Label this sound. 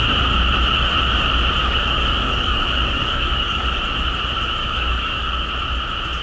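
frog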